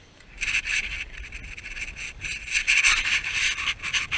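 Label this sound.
scraping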